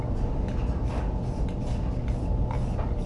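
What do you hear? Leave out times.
Aerosol can of Rust-Oleum filler primer hissing as primer is sprayed in many short bursts, over a steady low hum.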